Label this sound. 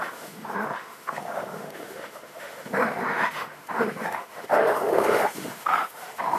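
dog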